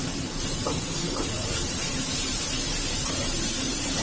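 Spice masala frying in oil and yogurt in a metal kadhai, sizzling steadily while a spatula stirs and scrapes it, with a few light knocks of the spatula on the pan. The spices are being roasted (bhuna) until done.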